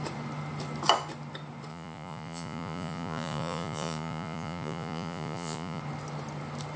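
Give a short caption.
Close-up eating sounds of a person eating with her fingers: chewing and wet mouth smacks, with scattered small clicks and taps against a plate. A steady low hum runs underneath.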